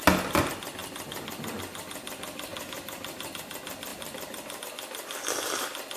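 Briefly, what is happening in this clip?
Small model Stirling engine running with a fast, even mechanical ticking clatter.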